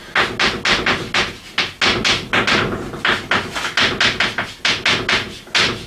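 Chalk writing on a blackboard: a quick run of sharp taps and short scratches, several a second, as each stroke of the characters is drawn.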